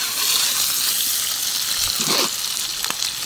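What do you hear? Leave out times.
Sliced onions and green chillies sizzling in hot oil in an iron kadai over a wood fire, with a metal spoon stirring and scraping the pan now and then.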